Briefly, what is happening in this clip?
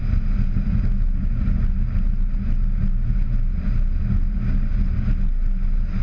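Steady low rumble of a VW Tiguan driving on a gravel track, tyre and wind noise picked up on the bonnet outside the cabin.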